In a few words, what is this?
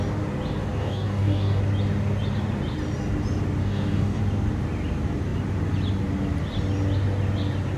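birds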